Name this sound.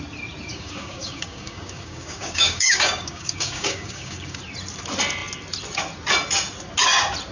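animal calls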